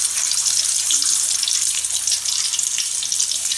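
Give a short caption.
Whole small shrimp deep-frying in hot oil in a wok.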